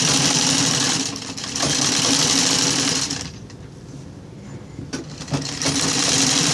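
Sewing machine stitching fabric in runs: it eases off briefly about one and a half seconds in, stops for about a second and a half in the middle, then starts stitching again.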